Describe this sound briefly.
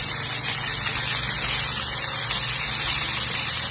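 Sauce of soy sauce, honey and sautéed garlic sizzling steadily in a frying pan.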